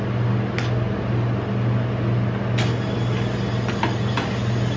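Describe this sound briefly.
A metal spatula scraping and rolling ice cream across a frozen steel plate.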